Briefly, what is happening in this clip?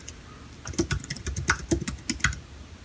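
Typing on a slim white low-profile computer keyboard: quick runs of light key clicks broken by short pauses.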